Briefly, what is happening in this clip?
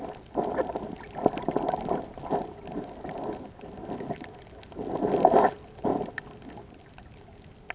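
Muffled underwater sound through a GoPro's waterproof housing: water swishing and gurgling around the camera.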